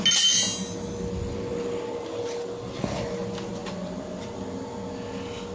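A single metallic clank with a short ringing about half a second in, then a steady hum with a thin whine and a faint knock near the middle. The hum fits the boiler's pellet-stove exhaust fan running.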